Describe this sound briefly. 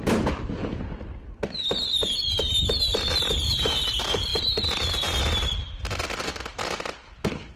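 Riakeo Pyro Addict 3, a 71-shot firework cake with 20, 25 and 30 mm tubes, firing in rapid succession: launch thumps, bursts and crackle.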